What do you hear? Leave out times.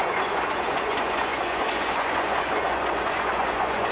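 Passenger railroad cars rolling past at close range: a steady rumble of wheels on rail, with a running clickety-clack of the wheels over the rail joints.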